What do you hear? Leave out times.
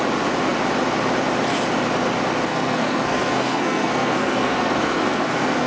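Van's RV-9A's piston engine and propeller running steadily with wind noise, heard from inside the cockpit on the landing approach.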